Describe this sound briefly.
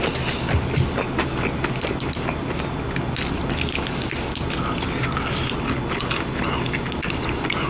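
Close-miked chewing and mouth sounds of a person eating.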